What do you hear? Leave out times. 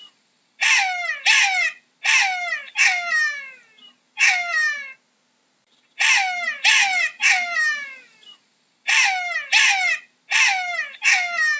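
Jackal calling: a run of high, short yelps in groups of one to four, each yelp sliding down in pitch.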